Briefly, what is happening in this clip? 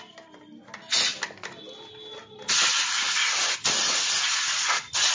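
Compressed-air siphon spray gun blasting cleaning solvent onto a motorcycle's greasy front sprocket and chain.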